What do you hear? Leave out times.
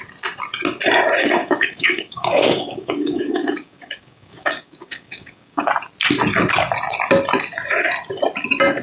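Close-miked eating: wet chewing of beef fat and meatballs, with a wooden spoon and fork stirring and lifting pieces from a bowl of spicy broth, in irregular clicks, squishes and drips.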